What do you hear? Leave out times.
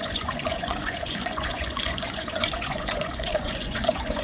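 Steady trickling and bubbling of aquarium water, as circulating water splashes at the surface, with a constant crackle and a faint wavering tone.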